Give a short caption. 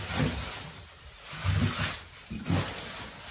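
Packages of frozen food in plastic bags rustling and knocking as they are packed into a chest freezer. There are a few sharper thuds.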